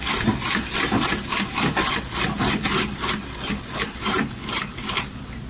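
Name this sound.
sewing machine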